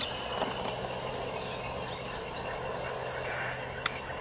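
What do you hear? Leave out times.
Tropical rainforest ambience: a steady high-pitched insect drone.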